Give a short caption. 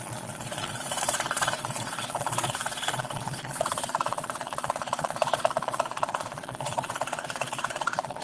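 Scroll saw running steadily, its fine reciprocating blade cutting through thin plywood, with the machine's steady hum underneath.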